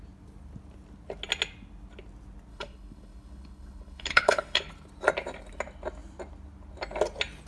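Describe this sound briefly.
Scooter gearbox cover being worked by hand onto the transmission housing and into the gear teeth: irregular metal clicks and knocks as it is pushed and shifted into place, with a faint steady hum underneath.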